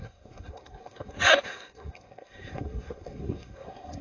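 Horses' hooves clip-clopping on a chalk track as two horses walk, an irregular run of low knocks. About one and a half seconds in comes one brief call that falls in pitch.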